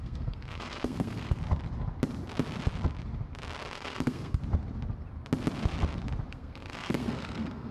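Aerial firework shells bursting overhead in quick succession: more than a dozen sharp booms at irregular intervals of half a second to a second, each ringing on briefly after the bang.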